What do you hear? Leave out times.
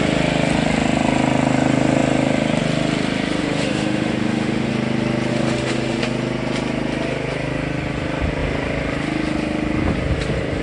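Walk-behind petrol lawn mower engine running steadily while being pushed across grass, its note shifting a little as the load on the blade changes.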